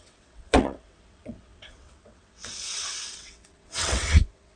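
A deck of tarot cards being handled. A single knock comes about half a second in, a soft sliding rustle follows around two and a half seconds in, and a louder, brief rustle comes about three and a half seconds in as the cards are fanned out in the hand.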